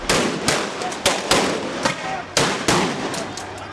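A rapid string of about six sharp gunshots within three seconds, each ringing off the surrounding buildings: riot police firing shotguns.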